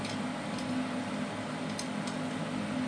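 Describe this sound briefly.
Scattered light clicks and ticks from a ring-light stand's threaded fitting as a part is screwed onto its pole by hand, over a steady low hum.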